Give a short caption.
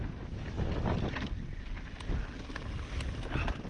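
Wind buffeting the microphone of a camera on a mountain bike riding fast down a rocky gravel trail, with tyres crunching over loose stones and the bike rattling in frequent sharp clicks and knocks.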